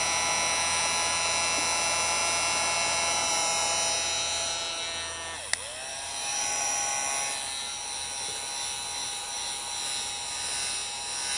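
Handheld electric heat gun running, its fan motor giving a steady whining hum. A click comes about halfway through, after which it runs quieter until near the end, when the fuller hum returns.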